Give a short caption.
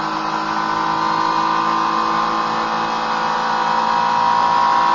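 Acura NSX GT3 race car's twin-turbo V6 heard from inside the cockpit, running at a steady speed with a few sudden steps in pitch as gears change.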